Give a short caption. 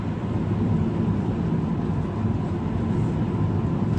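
Car driving along a road, heard from inside the cabin: a steady low rumble of engine and road noise.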